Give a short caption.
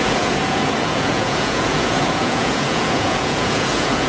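Loud, steady noise of a running PE extrusion coating line's machinery.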